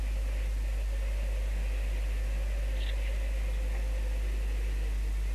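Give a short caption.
Steady drone of a boat's engine under way, mixed with a loud, even rushing noise of wind and water on the microphone, with a few faint ticks.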